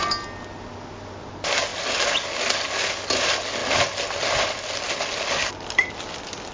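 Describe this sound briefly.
Kitchen utensils and dishes knocking and clinking.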